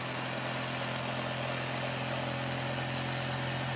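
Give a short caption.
Corded electric jigsaw cutting through a fibreboard sheet, a steady motor whine with blade chatter.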